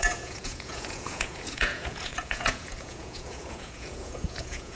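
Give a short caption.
Steel wrench and nuts clinking against the cast flange of a catalytic converter as a stud is threaded into it and a wrench is set on its double nuts.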